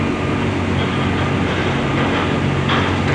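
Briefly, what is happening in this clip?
Komatsu PC350 hydraulic excavator's diesel engine running steadily while its breaker attachment is positioned over the bridge deck.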